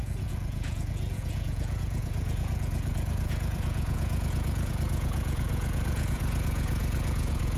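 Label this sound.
motorcycle engine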